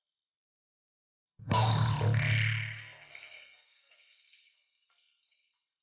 Sound effects > Other mechanisms, engines, machines
Sounds of a robotic creature. Made in Ableton using original human vocalizations. Cleaned up in Audacity afterwards.